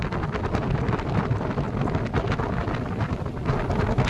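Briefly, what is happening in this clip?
Motorboat engine running steadily at speed, a low even hum under water rushing past the hull and heavy wind buffeting the microphone.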